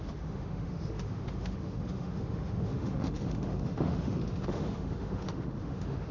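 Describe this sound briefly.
Steady low rumble of car road and engine noise heard inside the cabin, with scattered light crackles of the shiny PVC rain suit's fabric.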